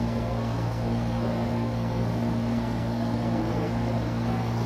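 A steady low mechanical hum holding one constant pitch, with no change in level.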